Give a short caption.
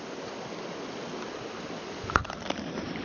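Mountain stream running steadily over rocks.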